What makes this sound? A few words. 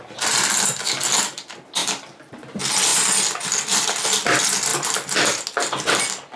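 pebbles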